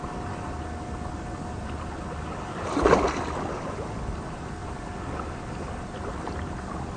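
Wind buffeting the microphone on an open shore, a steady low rumble, with one brief louder noise about three seconds in.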